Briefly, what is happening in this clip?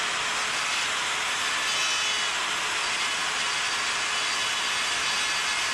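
Die grinder fitted with a coarse Saburrtooth flame burr running at a steady high speed, its burr grinding into wood to texture feathers on a carved owl's face. It makes a continuous whine with no let-up.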